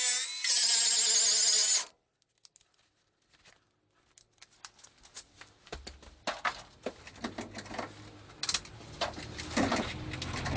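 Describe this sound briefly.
A power tool working on steel body panels.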